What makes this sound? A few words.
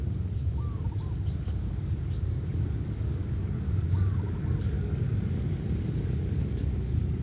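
bird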